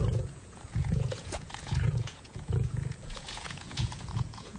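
Lions growling over a kill as they feed: short low growls, about one a second, with sharp clicks of feeding in between.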